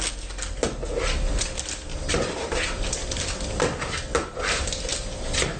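Kitchen utensils clicking and clinking against a bowl as a hand sorts through them: a handful of sharp clicks at irregular intervals.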